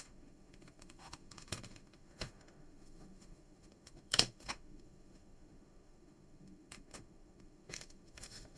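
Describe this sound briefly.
Plastic CD jewel case being handled and opened.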